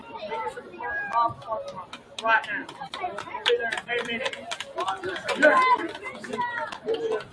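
Indistinct voices of people talking nearby, as in spectators chatting, with scattered sharp clicks through the middle of the stretch.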